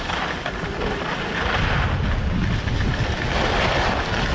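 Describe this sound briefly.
Wind buffeting the microphone of a camera carried by a skier going downhill, over the hiss and scrape of skis on packed snow.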